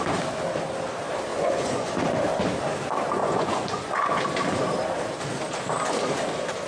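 A bowling ball rolling down a wooden lane after release, then a loud crash into the pins about four seconds in, over the background clatter of a bowling alley with a few other knocks.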